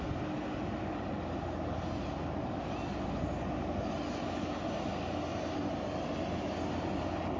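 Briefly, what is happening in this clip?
2013 Freightliner Columbia CL120 semi tractor's Detroit Diesel Series 60 12.7 L straight-six turbo diesel running steadily as the truck drives across the yard and past.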